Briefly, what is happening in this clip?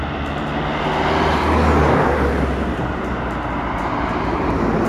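Road traffic.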